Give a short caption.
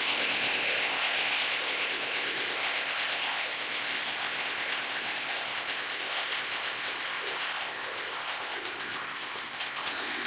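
Model EH200 electric locomotive and its train of Taki 1000 tank wagons running on model track: a steady small-motor hum under a rapid, continuous clicking of wheels over the rail joints.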